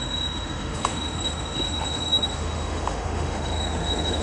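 A Nissan sedan's engine running at a low, steady note as the car reverses slowly along a dirt track, with a thin steady high-pitched tone over it and a couple of faint clicks.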